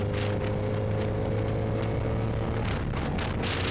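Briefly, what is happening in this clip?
1985 Honda Magna 700's V4 engine pulling away and accelerating.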